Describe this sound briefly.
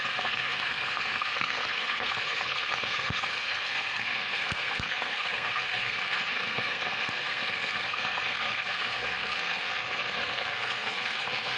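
Raw bone-in chicken pieces sizzling in hot oil with whole spices in a pressure-cooker pot.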